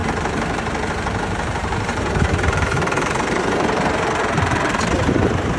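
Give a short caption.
Diesel engine of an old tractor carrying an IFRON 204D front loader, running steadily, with its pitch shifting now and then as the loader works.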